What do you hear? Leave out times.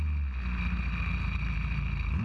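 190cc single-cylinder four-stroke pit bike engine heard onboard, its pitch repeatedly climbing under throttle and dropping sharply at gear shifts and corner entries.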